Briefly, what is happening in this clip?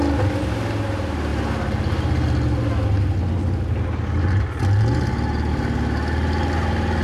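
ZIL-131 6x6 truck's engine revving.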